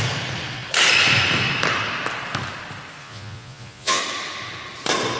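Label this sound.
badminton racket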